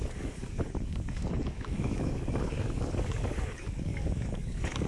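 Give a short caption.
Riding noise from a mountain bike going fast down a dirt trail: wind buffeting the camera microphone, tyres rumbling on dirt, and repeated knocks and rattles from the bike over bumps.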